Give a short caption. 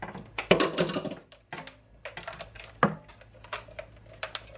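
Irregular clicks and knocks of kitchen things being handled on a countertop.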